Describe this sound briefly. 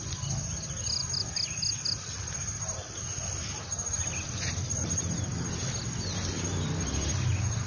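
Insects chirring steadily in a continuous high, fast-pulsing trill, over a low rumble.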